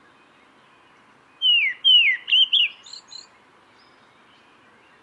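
Kurrichane thrush calling: one short phrase of loud whistles, two falling notes followed by a few quicker, higher notes that fade out, starting a little under one and a half seconds in.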